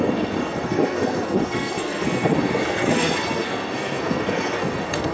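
Freight train cars rolling over a steel bridge: a steady rumble of wheels with clattering knocks over the rail joints, busiest from about a half to three seconds in, and a faint high wheel squeal in the middle.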